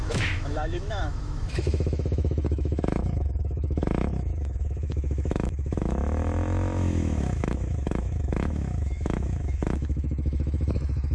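Kawasaki Dominar 400's single-cylinder engine running at idle through a newly fitted aftermarket slip-on muffler, with a deep, bassy exhaust note. About halfway through, one blip of the throttle makes the pitch rise and fall again.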